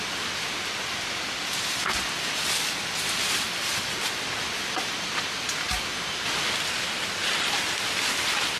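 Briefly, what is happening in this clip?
Long bamboo pole being handled among rustling foliage.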